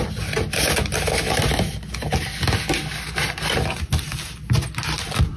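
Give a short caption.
Paper banknotes and cash envelopes being handled by hand as bills are counted and sorted: irregular crisp rustling and crinkling with many short sharp clicks.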